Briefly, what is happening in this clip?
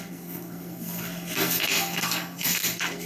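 Paper being handled and cut with scissors: a few soft, irregular rustles and snips, under a faint steady hum.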